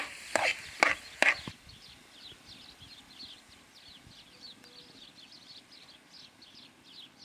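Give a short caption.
Metal spoon scraping and clinking against a metal pan as a thick walnut and herb filling is stirred.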